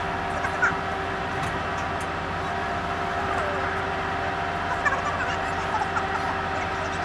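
Steady drone of a ship's machinery, a constant hum holding a few fixed tones with no change, with faint distant voices now and then.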